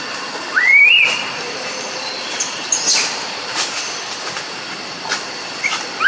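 Baby macaque crying: two short squealing calls that rise in pitch, one about a second in and one near the end, over a steady high insect drone. A brief click falls between them.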